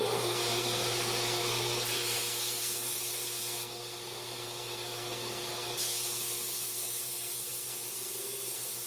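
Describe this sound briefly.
A steady blast of compressed air hissing from a copper tube onto titanium stock spinning in a Grizzly G0602 CNC lathe at 1200 rpm, over the lathe's steady motor hum.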